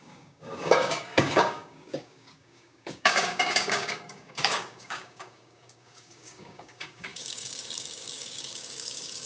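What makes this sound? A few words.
kitchen tap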